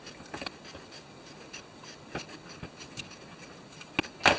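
Small clicks and taps of carbon-fibre drone frame parts and hardware being handled on a cutting mat, with a louder brief scrape near the end.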